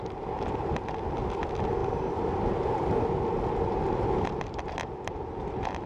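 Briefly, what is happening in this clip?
Road bike ridden at race speed, heard from a handlebar-mounted camera: a steady hum of tyres and wind on the pavement that swells in stretches, with many small rattles and clicks as the bike and mount go over bumps.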